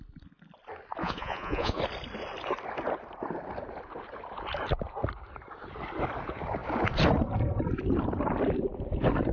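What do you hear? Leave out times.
River water splashing and sloshing in irregular bouts, with wind buffeting the action camera's microphone.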